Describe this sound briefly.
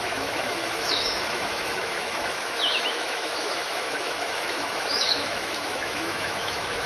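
Shallow rocky creek flowing steadily over stones.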